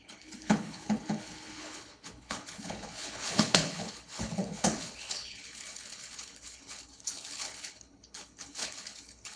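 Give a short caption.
Clicks and knocks as an air fryer oven's door and parts are handled.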